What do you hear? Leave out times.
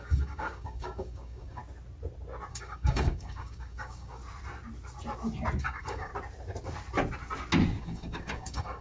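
A search dog panting steadily while it works a scent search, with scattered faint knocks.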